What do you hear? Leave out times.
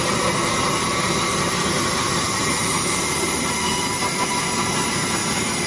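Horizontal band sawmill running steadily with its band blade cutting lengthwise through a log: an even, unbroken hiss with faint steady tones in it.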